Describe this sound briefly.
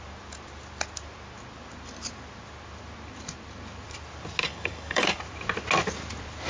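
Small craft scissors snipping a thin chipboard strip: sparse, quiet clicks of the blades.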